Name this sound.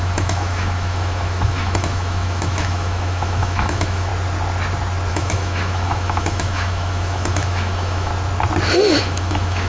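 computer mouse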